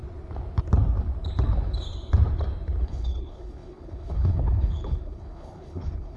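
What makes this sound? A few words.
basketball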